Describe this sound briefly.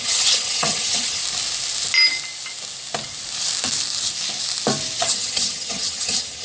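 Minced garlic, onion and ginger sautéing in oil in a stainless steel pot: a steady sizzle while a slotted spatula stirs and scrapes against the metal with irregular clicks.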